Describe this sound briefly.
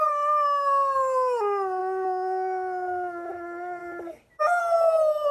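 Borzoi howling: the tail of one howl.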